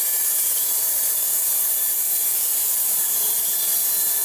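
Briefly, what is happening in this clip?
Electric R 100 mobile band sawmill's bandsaw blade cutting lengthwise through a log as the saw head feeds along it: a loud, steady sawing noise with a few faint steady tones running through it.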